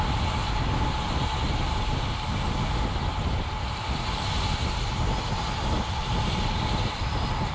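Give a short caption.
Wind and road noise on a bicycle-mounted camera while riding, a steady loud rumble with a thin constant whine underneath.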